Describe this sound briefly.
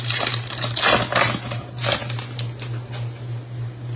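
Foil wrapper of a 2024 Bowman Baseball hobby pack crinkling and tearing as it is ripped open by hand.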